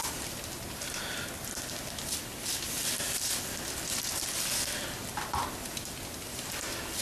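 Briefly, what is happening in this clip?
Dye-soaked hair being worked and brushed through close to the microphone: soft, irregular wet squishing and rustling, with a few brief squeaks.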